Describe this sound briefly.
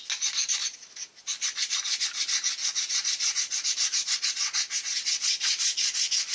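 A hard, lightly oiled honing stone rubbed quickly back and forth across the cast-iron bell-housing flange of a Studebaker V8 block.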